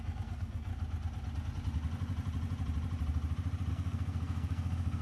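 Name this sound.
motorcycle engine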